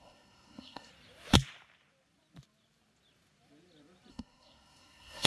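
A bird-scaring rope whip cracked twice, about four seconds apart. Each crack is sharp and loud and comes after a short rising swish of the swung rope.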